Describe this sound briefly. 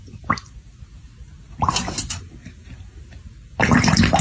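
Dog slurping and lapping water from a metal bowl in a few irregular wet bouts.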